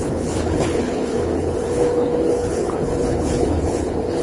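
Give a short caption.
Hyundai elevator car travelling upward: a faint, steady hum and rumble of the moving car with a thin, steady mid-pitched whine from the drive.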